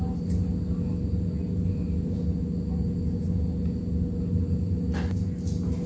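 A steady low hum, with a few faint clicks about four and a half seconds in and again near the end.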